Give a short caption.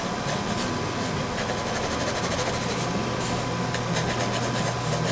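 Pencil scratching on drawing paper in quick, repeated shading strokes, laying in dark tones. The strokes are faint, over a steady low hum.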